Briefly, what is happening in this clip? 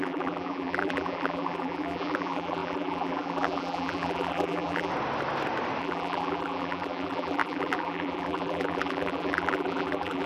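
Loud, steady rush of noise while riding a bicycle beside a busy road: wind on the camera's microphone mixed with the running of passing cars and buses.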